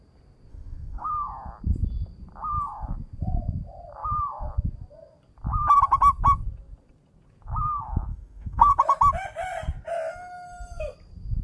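Zebra dove (perkutut) singing: a series of short cooing phrases about every second and a half, with quick rolling trills about five and a half and eight and a half seconds in and a longer held note near the end. A low rumble runs underneath.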